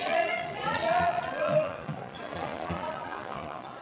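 Youth korfball game in play in a sports hall: thumps of the ball and footfalls on the court, with loud shouted calls echoing in the hall, the calls heaviest in the first two and a half seconds.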